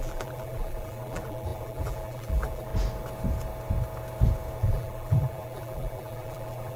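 Steady low electrical hum with a faint steady higher tone, and a run of soft low thumps and knocks about two and a half to five and a half seconds in.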